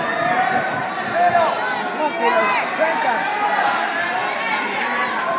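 Spectators in a gym chattering and calling out, many voices overlapping, with a few higher, rising shouts around the middle.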